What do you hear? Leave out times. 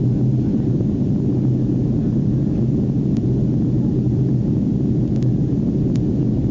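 Steady low rumble inside the cabin of a Boeing 767-300 climbing after takeoff: jet engine and airflow noise heard through the fuselage from a window seat over the wing.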